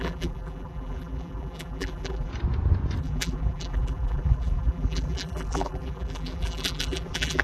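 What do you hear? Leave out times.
Small metal washers and nuts clinking and ticking as they are handled and spun onto the mounting bolts by hand. The clicks come irregularly, many of them, over a low rumble.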